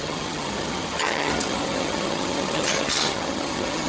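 Oven door and a loaf pan of meatloaf being handled as the pan goes back into the oven: a clunk about half a second in, then two quick clunks near the end as the door is shut, over a steady hum.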